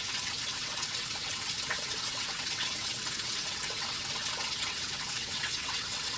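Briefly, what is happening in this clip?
Steady, even rushing noise like running water, with a few faint ticks.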